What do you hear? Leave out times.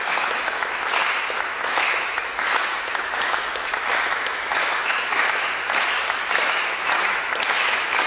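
Audience applauding steadily in a reverberant hall.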